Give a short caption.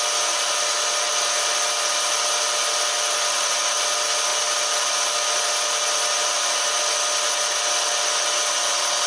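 Milling machine spindle running steadily while a corner-rounding cutter radiuses the edge of a small brass part: an even, high-pitched whine made of several fixed tones.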